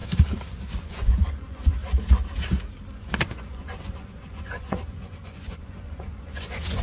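Young dog close to the microphone, panting and shifting about on straw, with scattered rustles and knocks.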